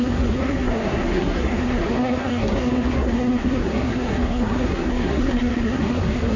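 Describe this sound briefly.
Terminal Link cable-hauled people-mover car running along its elevated guideway, heard from inside the car. It makes a steady hum with one constant low tone over even rolling noise, with a few faint clicks.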